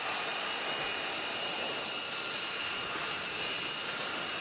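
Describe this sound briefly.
An F-35B's Pratt & Whitney F135 jet engine running: a steady high whine of several tones over a rush of noise.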